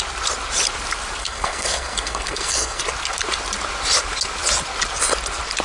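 People eating grilled fish by hand: a scatter of short, irregular lip smacks and chewing clicks.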